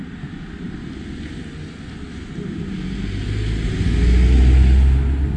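A motor vehicle with a low engine note passes close by. It grows louder from about halfway through, is loudest about four and a half seconds in, then falls away.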